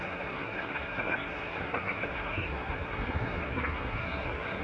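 Steady rush of a rocky mountain river below a suspension bridge, with scattered short, high-pitched chirps over it.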